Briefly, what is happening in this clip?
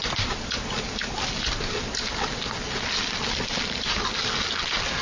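A person eating close to the microphone: irregular sharp mouth clicks and smacks of chewing, with stretches of soft rustling from handling food in the containers.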